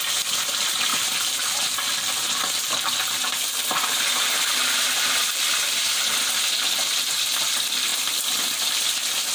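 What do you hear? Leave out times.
Spice-braised (ungkep) chicken pieces deep-frying in a small pan of hot oil. A soft sizzle with scattered clicks of metal tongs.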